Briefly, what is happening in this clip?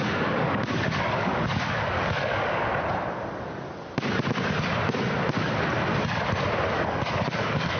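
Aerial fireworks display: shells launching and bursting in a dense, rapid barrage of bangs.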